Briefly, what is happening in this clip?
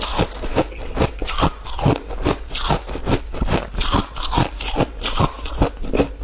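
Ice being bitten and chewed close to the microphone.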